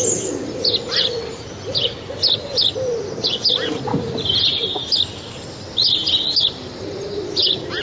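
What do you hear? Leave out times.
Songbirds chirping and twittering continuously in many short, high calls, with doves cooing in lower repeated notes underneath.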